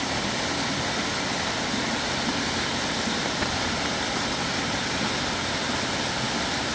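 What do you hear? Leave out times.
Steady rushing of flowing water from a stream, an even, unbroken hiss that doesn't change.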